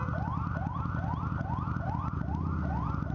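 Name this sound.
ambulance siren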